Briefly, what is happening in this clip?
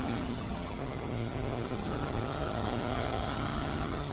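Yamaha R15 motorcycle's single-cylinder engine pulling away under acceleration.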